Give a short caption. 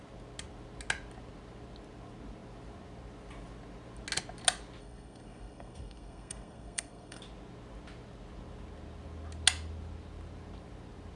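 Irregular small metallic clicks from lock picks working the levers inside a vintage US Mail 4-lever padlock.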